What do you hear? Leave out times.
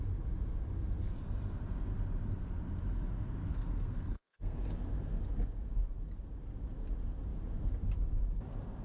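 Steady low rumble of road noise inside a Toyota Prius driving on wet, rain-soaked streets.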